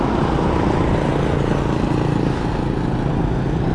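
Road traffic going by: a steady rumble of cars and motorbikes. Near the end a motorbike engine comes closer.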